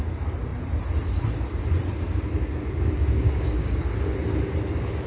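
Distant ED4M electric train approaching with a low rumble that slowly grows louder. Over it runs a steady high chirring of insects, with a few short bird chirps.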